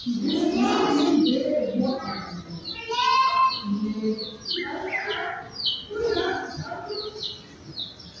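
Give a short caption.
Rose-ringed parakeet chattering softly.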